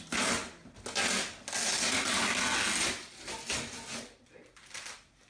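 Cardboard shipping box being opened by hand: its flaps rub and the invoice envelope on top is pulled and torn off, in several paper-and-cardboard rustling, tearing bursts, the longest about one and a half seconds in.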